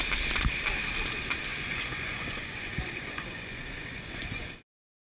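Steady outdoor background noise at a ski chairlift's top station, with one sharp knock about half a second in. It fades a little and then cuts to silence about four and a half seconds in.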